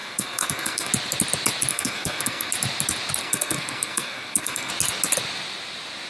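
Typing on a computer keyboard: a quick, irregular run of key clicks that stops about five and a half seconds in.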